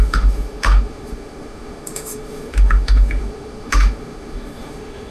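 Keystrokes on a computer keyboard, typing a short number into a value field, in a few small clusters of clicks with pauses between. A faint steady hum runs underneath.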